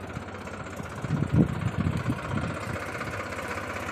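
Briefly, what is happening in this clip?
Solis 4215 tractor's diesel engine running steadily under load, pulling a reversible plough at a crawl in its lowest 'zero speed' gear. Short low rumbles come through now and then.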